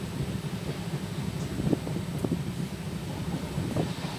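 A passenger train running along the line, heard from an open coach window: a steady rumble of wheels on rail mixed with wind across the microphone. A few sharp wheel knocks over rail joints come about two seconds in and again near the end.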